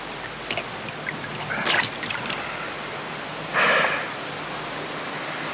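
Scuba diver breathing underwater through a regulator: short hissing breaths about two seconds apart, with bubbling and clicks around the first.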